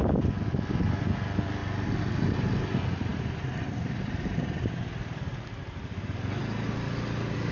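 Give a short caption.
Motorcycle engine running while riding, with wind rumbling on the microphone.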